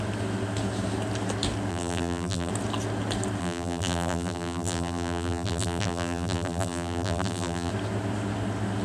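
A person chewing a mouthful of burger, with small wet mouth clicks scattered through. A steady low hum runs underneath.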